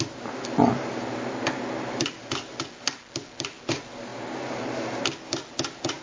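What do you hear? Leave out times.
Quick, light metal-on-metal taps on a pin punch as a pin is driven into an AK-pattern rifle's receiver while fitting an underfolder stock: a few scattered taps.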